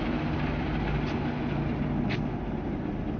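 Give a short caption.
Diesel engines of the Adler-Express catamaran ferry running as it pulls away from the pier.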